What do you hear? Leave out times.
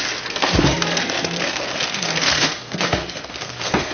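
Parchment paper crinkling and a disposable aluminum foil pan rustling as hands press and pat dough into the lined pan, with a few dull thumps from the pressing.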